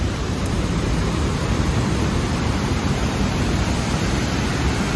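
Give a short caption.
Steady rushing of water pouring over small waterfalls.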